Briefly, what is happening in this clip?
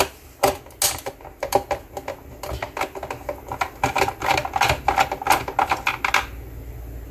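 Clicking and rattling of the speaker's hard plastic housing and internal parts under the hands during disassembly.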